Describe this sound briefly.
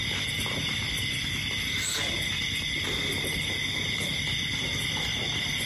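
Steady night ambience: a constant, high-pitched drone of insects.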